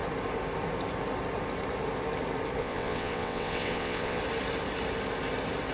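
Marinated prawns sizzling in a little hot coconut oil on a flat tawa: a steady frying hiss with scattered small pops as more prawns go into the oil, and a brief tap at the very start.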